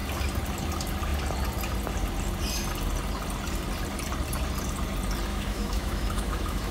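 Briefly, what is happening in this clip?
Aquarium water bubbling and trickling steadily, with a couple of short knocks.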